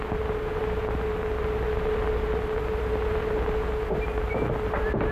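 Steady hum and hiss of an old optical film soundtrack. About three and a half seconds in, a run of short, sharp knocks and taps begins and grows busier toward the end.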